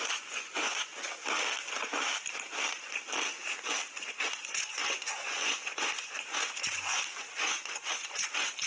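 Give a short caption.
Crunchy foam reshaped ice coated in matcha powder being chewed in big bites.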